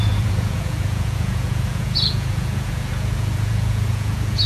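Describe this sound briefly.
Small birds chirping outdoors.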